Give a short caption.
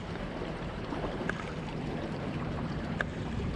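Fast-moving, shallow trout stream rushing over rocks in a steady wash of water noise, with a few faint clicks.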